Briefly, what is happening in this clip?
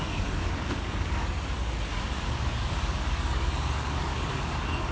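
Steady rushing noise of floodwater and car traffic on a flooded street, with a heavy low rumble underneath.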